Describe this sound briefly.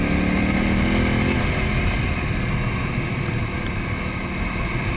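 KTM 950 Super Enduro's V-twin engine running steadily at road speed.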